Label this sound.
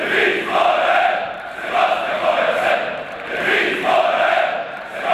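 crowd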